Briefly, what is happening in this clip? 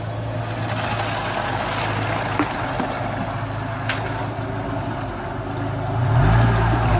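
Small 4x4 SUV's engine wading a deep stream with water up to the bonnet.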